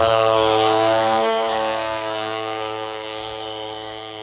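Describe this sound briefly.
26cc brush-cutter two-stroke engine on a flying RC model airplane, a steady buzzing drone that wavers slightly in pitch.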